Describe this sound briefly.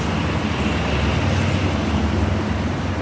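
Hitachi diesel-electric locomotive passing with its train.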